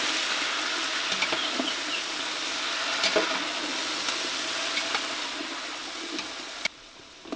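Potato pieces sizzling in hot oil in a large aluminium pot, with a slotted spoon knocking and scraping against the pot as they are stirred. The sizzle slowly fades and drops off suddenly about six and a half seconds in, and brinjal pieces then tumble into the pot with a few soft knocks.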